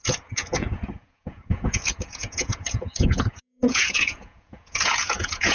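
A chocolate bar's gold paper wrapper and inner aluminium foil are peeled open and crumpled by hand: irregular crinkling and crackling, densest and loudest near the end as the foil is pulled open.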